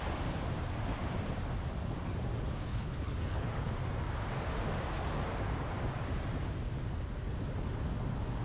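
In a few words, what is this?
ocean waves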